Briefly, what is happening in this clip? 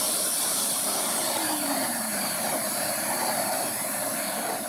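Shaper Origin handheld CNC router running with a steady high-pitched whine while its bit engraves a butterfly outline into a wood panel.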